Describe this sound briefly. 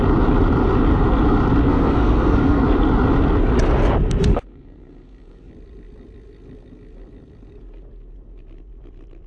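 Wind rushing over the microphone of a bike-mounted action camera on a road bike at speed, a loud steady rush mixed with tyre noise on asphalt.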